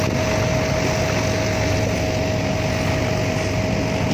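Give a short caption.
A small boat's engine running steadily underway.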